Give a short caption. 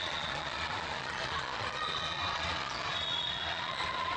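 Volleyball match play in a large, echoing hall: balls being hit and bounced, players calling out and spectators cheering, with other courts' games going on around.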